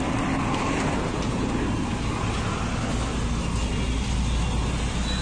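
Motor vehicle engine running, a steady low rumble that grows stronger about three seconds in.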